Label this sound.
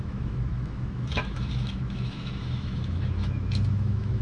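Dutch oven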